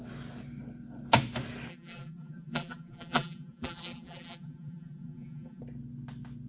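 Transport buttons on a Technics RS-D180W double cassette deck being pressed: a loud mechanical click about one and a half seconds in, sharper clicks a little later, then a few faint ticks, over a low steady hum.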